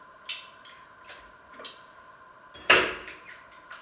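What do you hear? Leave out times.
Washing up by hand at a kitchen sink.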